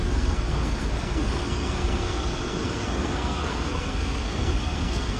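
Road traffic: a steady low engine rumble with tyre noise from vehicles on the road.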